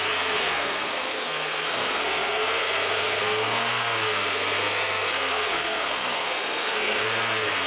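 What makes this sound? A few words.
car engine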